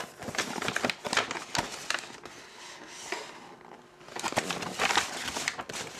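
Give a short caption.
Kraft-paper delivery bag rustling and crinkling while cardboard takeaway boxes are pulled out and opened, in irregular bursts with short pauses.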